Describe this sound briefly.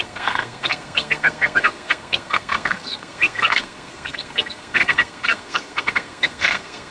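Bulbuls calling in quick runs of short, sharp chirps.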